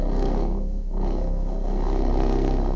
The Town Hall, Oxford, Oxford, UK - New building works rattling old windows
This is the sound of the thin glass windows in the old town hall being rattled by some building works or traffic outside. It interrupted all the way through an interview I was conducting in the space so I decided to give this sound a recording all of its own.